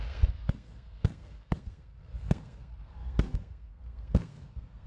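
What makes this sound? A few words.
fireworks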